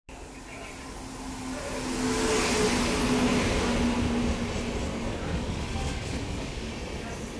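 Indian Railways superfast express running through the platform at speed: the rumble swells as the locomotive passes, then settles into the steady rumble of the LHB coaches' wheels on the rails.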